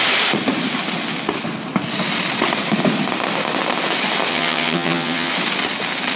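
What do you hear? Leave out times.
Fireworks display.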